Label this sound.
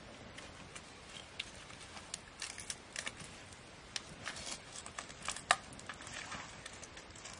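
saw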